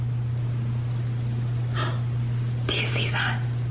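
A woman whispering briefly, in short breathy bursts about two and three seconds in, over a steady low hum.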